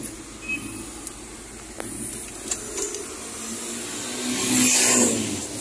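A motor vehicle's engine and tyres rising and fading, loudest about five seconds in, over a quiet background. A single sharp click comes about two seconds in.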